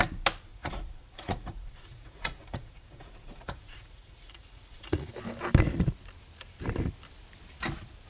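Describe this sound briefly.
Pliers and hands working around a small gas engine's fuel line: irregular clicks, taps and knocks of tool and fingers on metal and plastic parts.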